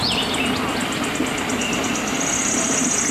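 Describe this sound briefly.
Mercedes-Benz concrete mixer truck's diesel engine running steadily with a low hum and rumble. High chirps and a fast ticking trill sit above it.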